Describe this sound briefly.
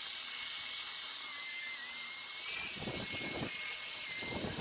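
Electric angle grinder with a wire wheel scrubbing rust and grime off a stump grinder's steel cutter wheel, cleaning it for new teeth.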